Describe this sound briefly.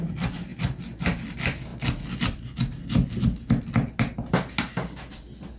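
A knife cutting through a pan of crisp rice cereal treats: an irregular run of crunches and clicks as the blade presses through the crisped rice.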